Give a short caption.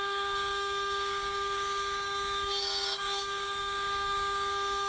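HSD 10 hp spindle on a CNC router milling 6061-T6 aluminium plate with a spiral end mill under oil mist. It gives a loud, steady high whine with several tones, broken a few times by short, harsher rasping bursts.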